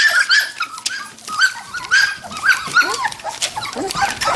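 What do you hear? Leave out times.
A litter of young red standard poodle puppies yipping and whining together, many short high-pitched cries overlapping.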